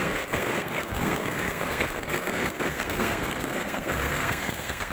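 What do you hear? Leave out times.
Fireworks going off in a dense, unbroken crackle of many rapid pops, steady in loudness throughout.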